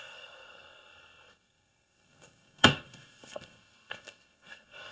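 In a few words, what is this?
bang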